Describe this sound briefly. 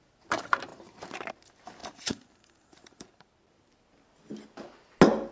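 A run of short clatters as hard objects are dropped one after another onto a wooden tabletop, about ten in all.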